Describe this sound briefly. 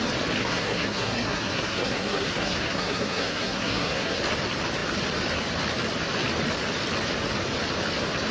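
Gentle rain falling steadily, an even hiss with no changes or separate drops standing out.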